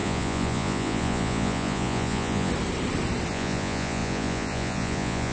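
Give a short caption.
Steady rush of mountain river water flowing through rocky pools.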